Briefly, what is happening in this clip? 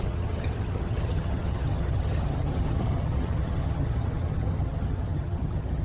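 Night city street ambience.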